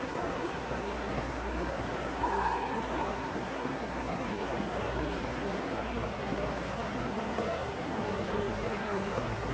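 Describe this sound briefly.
Steady rushing noise of a stream's flowing water.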